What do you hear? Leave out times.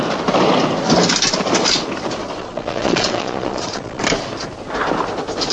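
Automatic gunfire.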